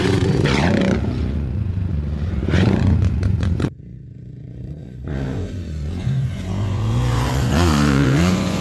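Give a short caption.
Dirt bike engine revving up and easing off again and again, in several separate passes joined by abrupt cuts.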